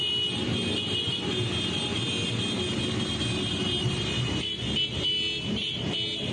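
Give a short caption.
Many motorcycle engines running together at low speed in a packed rally procession: a loud, steady mass of engine noise.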